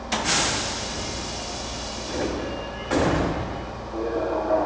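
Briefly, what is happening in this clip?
Nagoya subway 2000 series train standing at the platform with a steady hum.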